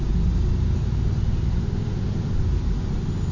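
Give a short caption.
Interior ride noise of a Solaris Urbino 8.9 city bus under way: a steady low engine and road rumble.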